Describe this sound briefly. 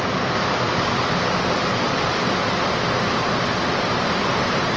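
Steady running noise heard inside a VAL 208 driverless rubber-tyred metro car as it travels through the tunnel. It is an even, unbroken rush with no clear tones or knocks.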